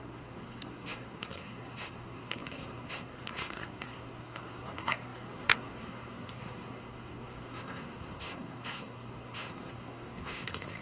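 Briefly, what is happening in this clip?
Short bursts of aerosol spray paint hissing from a can: about twenty quick squirts with gaps between them, a few slightly longer than the rest.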